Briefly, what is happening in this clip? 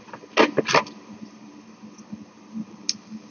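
Football trading cards being handled and sorted: faint scattered clicks and light card-on-card snaps.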